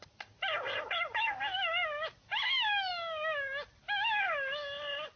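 Indian ringneck parakeet calling: after a few short clicks, three drawn-out, wavering calls that slide down in pitch, the middle one the longest and loudest.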